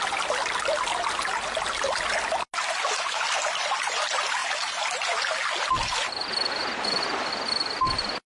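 Trickling, babbling water, broken for an instant a little before a third of the way in. From about two-thirds in a faint high pulsing chirp runs over it, with two short thumps, and the sound stops abruptly shortly before the end.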